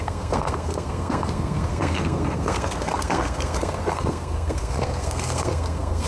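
Footsteps through dry grass and brush, with irregular crackles and snaps of dry stalks, over a steady low rumble.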